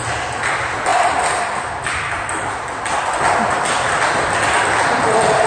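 Table tennis ball clicking off bats and the table during a doubles rally, a sharp click roughly every half second.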